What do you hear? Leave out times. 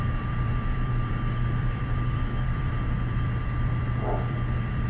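Steady low hum and hiss with a thin, constant high tone above it, broken only by a few faint short sounds. This is the background of a played-back recording coming through the room's sound system before any voices start.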